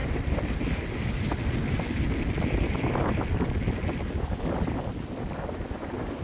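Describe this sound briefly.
Wind buffeting the microphone over the road noise of a moving car, heard from inside the car; a steady rushing noise that rises and falls unevenly.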